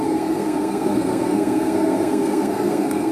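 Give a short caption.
Homemade three-burner propane forge running steadily at full fire: the burners make a continuous, loud rushing noise.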